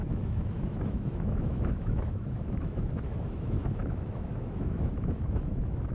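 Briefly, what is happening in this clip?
Wind buffeting the microphone of a bike-mounted or rider-worn camera during a mountain-bike descent, over the rumble of knobby tyres on a dirt trail and the frequent clicks and knocks of the bike over bumps.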